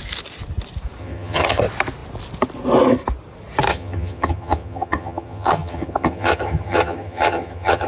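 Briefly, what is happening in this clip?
Garlic bulb broken apart and the cloves peeled by hand: a run of crackling, rustling and tearing from the dry papery skins.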